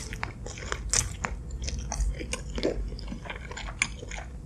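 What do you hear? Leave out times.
Close-miked eating of creamy cheese-and-mushroom spaghetti with chicken: steady chewing with many small, irregular wet mouth clicks. A wooden fork works the noodles in a glass dish.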